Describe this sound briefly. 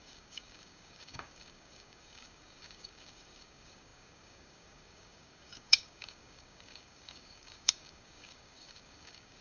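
Scattered small clicks and taps of metal parts being handled and fitted on an AR-15 lower receiver.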